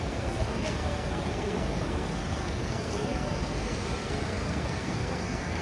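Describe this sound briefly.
City-centre street ambience: a steady rumble of road traffic with indistinct voices of passersby.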